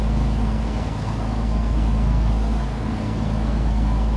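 Boat engine running steadily, a low droning hum over a heavy rumble, swelling and easing slightly every couple of seconds.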